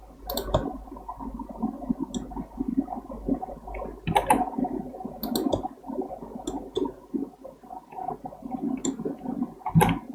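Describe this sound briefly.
Irregular clicks of a computer mouse and keyboard keys, some singly and some in quick runs, over faint steady background noise.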